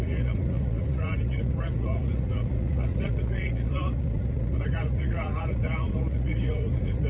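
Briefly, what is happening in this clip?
Diesel engine of a tractor-trailer droning steadily inside the cab at highway speed.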